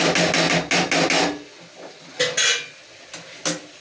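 Rapid series of sharp knocks, about six a second, from kitchen utensils being struck, stopping after about a second and a half. A short scraping sound follows, then a single click near the end.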